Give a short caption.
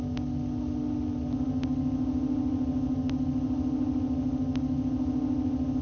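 Ambient sound-design drone: a steady low hum over a deep rumble.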